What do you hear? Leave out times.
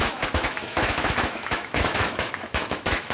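A string of firecrackers going off in a rapid, continuous series of sharp bangs, starting suddenly.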